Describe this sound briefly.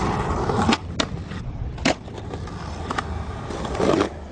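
Skateboarding on concrete: wheels rolling, with a dozen or so sharp cracks from tail pops, trucks scraping ledges and board landings.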